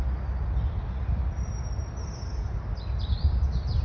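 Small songbird calling: a short high whistle about two seconds in, then a quick run of chirps near the end, over a steady low rumble on the microphone.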